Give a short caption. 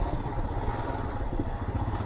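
Motorcycle engine running steadily while riding, with wind rush on the microphone.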